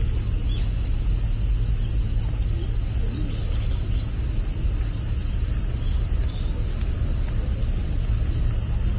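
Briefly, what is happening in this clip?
A steady chorus of insects buzzing at a high pitch without a break, over a low steady rumble.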